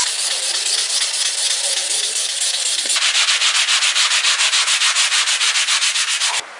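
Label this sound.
sanding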